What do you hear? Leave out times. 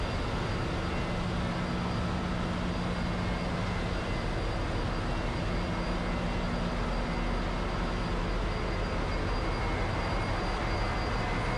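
Steady, loud machinery din of a running ship's engine room: diesel engines, pumps and electric motors all going at once.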